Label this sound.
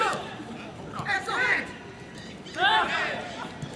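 shouting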